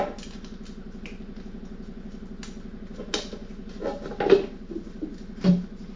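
A few knocks and clanks as the painted metal switch-box lid of a Hummel floor sander is handled and set back onto the box, the loudest about four and five and a half seconds in, over a steady low hum.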